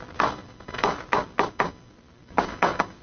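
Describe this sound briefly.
Stylus tapping and scratching on the glass face of an interactive touchscreen board while a word is handwritten: a dozen or so short, irregular taps.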